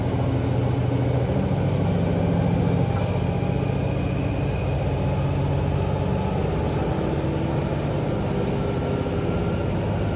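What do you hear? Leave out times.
ET122 diesel railcar heard from inside the passenger cabin, running at speed through a tunnel: a loud, steady rumble of engine, wheels and rails.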